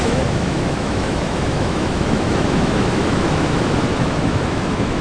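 Ocean surf washing on the rocks in a steady rush of noise, with a low wind rumble on the microphone.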